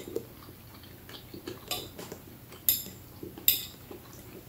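A metal fork clicking against a glass plate as pasta is picked up, four sharp clicks about a second apart with small ticks between, over near silence.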